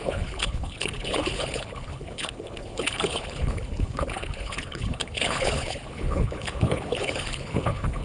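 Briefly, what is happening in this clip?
Kayak being paddled: repeated paddle splashes and water lapping against the hull, picked up by a camera on the bow deck.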